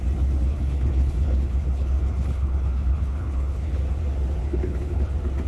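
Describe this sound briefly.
BMW E53 X5 4.4i's V8 engine idling with a steady low rumble, running on after being jump-started from a dead battery.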